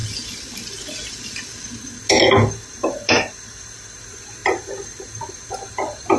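Hot fat crackling and spitting in a small frying pan, with two sharp knocks about two and three seconds in.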